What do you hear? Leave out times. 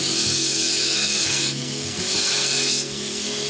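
Belt grinder running with a steel knife blade pressed against the abrasive belt, a steady grinding hiss that dips briefly a few times and comes back.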